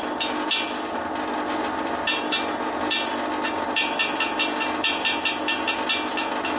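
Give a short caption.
Stick welder's cooling fan running with a steady loud hum, a racket caused by mud dauber nests built up on the fan.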